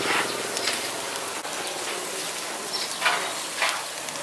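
Food sizzling steadily, with a few sharp clicks or pops near the end.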